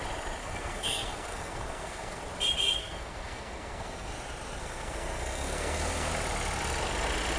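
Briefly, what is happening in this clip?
Motorcycle riding through town traffic: steady engine and road noise.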